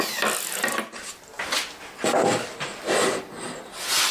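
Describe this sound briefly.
Handheld trim router running at full speed while cutting a chamfer on plywood edges, its high whine sagging in pitch several times as the bit takes the cut.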